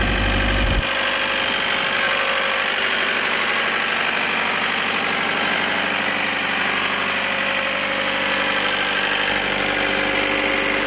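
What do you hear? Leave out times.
John Deere diesel engine of an Atlas Copco XAS 185 towable air compressor idling steadily.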